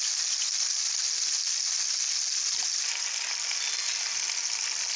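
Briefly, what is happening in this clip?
Marinated rohu fish pieces shallow-frying in a little oil on a tawa.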